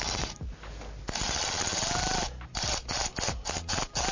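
Milwaukee Fuel cordless electric ratchet spinning a 10 mm socket to back off a car battery's terminal nut, with a high motor whine. It runs in one longer burst about a second in, then in several short trigger pulses.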